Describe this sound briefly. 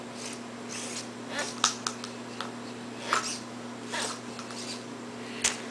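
Hobby servos in a remote-controlled robot arm's wrist and gripper whirring in about ten short bursts as the arm is moved by remote, over a steady low hum.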